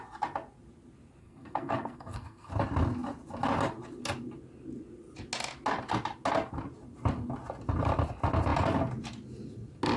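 Irregular clicks, taps and knocks of a screwdriver and small screws being worked on a radio cassette player's plastic chassis and cassette mechanism, with parts being handled.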